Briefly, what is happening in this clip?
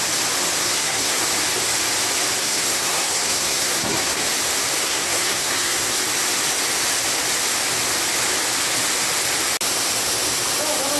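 Steady rush of a small waterfall and stream tumbling over rock.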